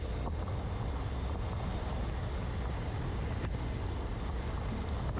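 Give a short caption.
Honda Africa Twin motorcycle riding along a gravel forest track: the engine running at a steady cruise, its pitch drifting slowly up and down, under a heavy wind rumble on the microphone.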